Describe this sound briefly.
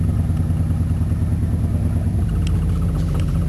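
Chevrolet K1500 pickup's 305 cubic-inch V8 running steadily as the truck rolls slowly, heard from inside the cab, with a few light clicks.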